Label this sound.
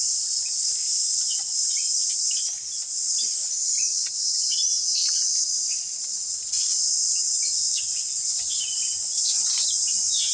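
insects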